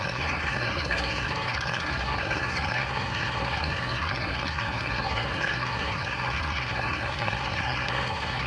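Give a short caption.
Zetor 7011's 3.6-litre four-cylinder diesel engine running at a steady speed, heard from the driver's seat just behind the upright exhaust stack.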